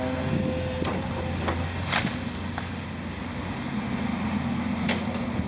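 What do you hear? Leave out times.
Volvo 210 excavator's diesel engine running under load, with a wavering hydraulic whine that comes and goes as the boom and bucket move. Several sharp cracks and knocks as the bucket and thumb grab and drop brush and logs.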